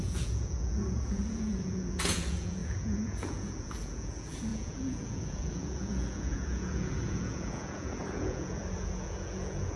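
Crickets trilling steadily over a low rumble, with one sharp click about one and a half seconds in.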